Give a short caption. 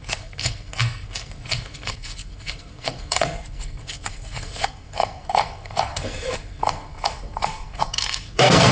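Small clicks, taps and scrapes of a T8 Torx screwdriver working screws out of a hard plastic control-unit housing, with handling noise.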